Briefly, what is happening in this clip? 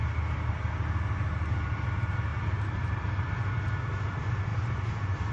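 HO scale model diesel locomotives' sound decoders playing diesel engine sound in dynamic braking: a steady low drone with a faint high whine, as the double-stack intermodal train rolls past.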